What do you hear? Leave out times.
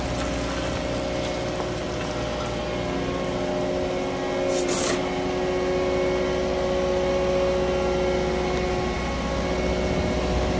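Diesel engine of a CAT 906 compact wheel loader running steadily while it pushes a laser-controlled grading box through gravel.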